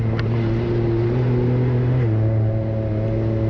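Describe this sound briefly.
Side-by-side UTV engine running at a fairly steady moderate speed.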